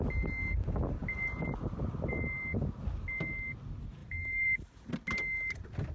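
Honda car's dashboard warning chime beeping six times, about once a second, a steady high tone each time, with knocks and rustling from people moving inside the car.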